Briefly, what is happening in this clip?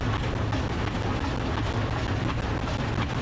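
New Holland Hayliner 317 hay baler running while baling, with the Massey Ferguson 178 tractor's engine driving it.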